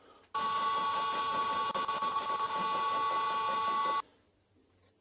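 Lathe-driven 80 mm indexable face mill taking a very light pass across a steel block: a steady whine with several held tones. It starts abruptly about half a second in and stops abruptly about four seconds in.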